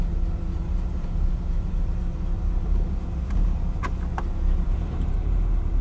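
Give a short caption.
The swapped-in engine of a 1960 Studebaker Lark VIII, with an Edelbrock four-barrel carburetor and shorty headers, idles steadily with an even low rumble.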